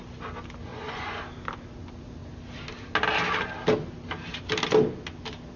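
Cables and a small plastic KVM switch being handled: cords rubbing and rustling, with a few sharp clicks and knocks as a USB plug goes into the switch's side port.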